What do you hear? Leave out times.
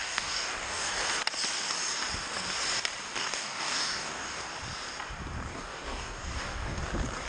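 Ice skate blades scraping and carving on rink ice under a skating player, with short low rumbles of wind on the microphone and scattered sharp clacks of hockey sticks and puck.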